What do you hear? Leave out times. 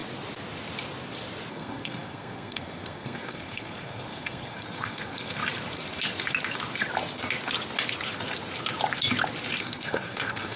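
Silicone spatula stirring a wet egg batter in a glass bowl.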